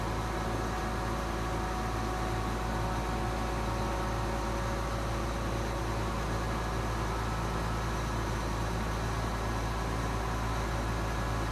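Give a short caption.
John Deere 7720 combine's six-cylinder diesel engine idling steadily.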